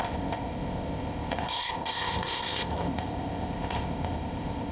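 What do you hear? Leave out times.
Epson MX-80 III nine-pin dot matrix printer printing a test page.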